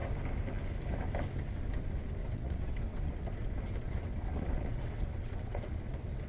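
Freight train of tank cars rolling across a steel truss bridge overhead: a steady low rumble with scattered clicks and clanks, heard from inside a motorhome cab with its engine running.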